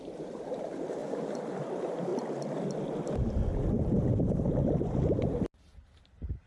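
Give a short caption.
Water sloshing and gurgling among rocks at the shoreline, growing louder.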